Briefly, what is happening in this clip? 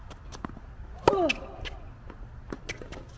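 Tennis rally on a hard court.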